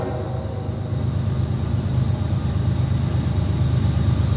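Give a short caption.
Diesel freight locomotive's multi-chime air horn blowing the grade-crossing signal, two long blasts, a short one and a long one, as the train approaches.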